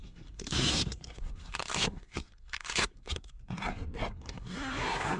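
A zip being pulled in a series of short strokes, about eight in all, over a low rumble of wind on the microphone.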